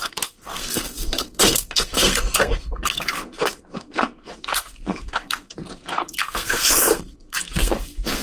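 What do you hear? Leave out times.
Close-miked chewing of raw Korean Hanwoo beef: a steady stream of quick wet clicks, lip smacks and squishes as the meat is bitten and chewed.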